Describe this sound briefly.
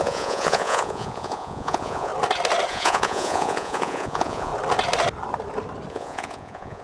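Skateboard wheels rolling and carving on a concrete bowl, a steady rushing roll broken by frequent sharp clacks of the board.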